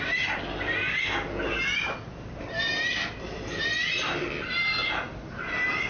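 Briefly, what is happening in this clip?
Young hornbills giving food-begging calls while being hand-fed.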